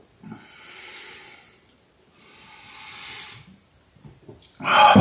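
A man drinking malt liquor from a 40-ounce glass bottle, breathing through his nose in two long, soft breaths between gulps. Near the end there is a much louder exhale.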